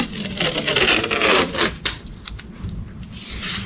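Blue painter's tape being pulled off its roll: a series of short ripping pulls, then one longer, smoother pull near the end.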